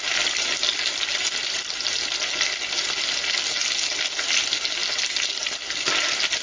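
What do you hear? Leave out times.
Food frying in hot oil: a steady sizzle, broken by three short dropouts where one recording cuts to the next.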